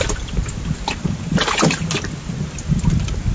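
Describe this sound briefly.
Wind on the microphone and water sloshing around a small wooden fishing boat.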